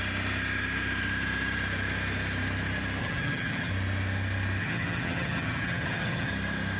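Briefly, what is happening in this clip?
Kawasaki W800 Cafe's air-cooled parallel-twin engine idling steadily through its dual pea-shooter exhausts.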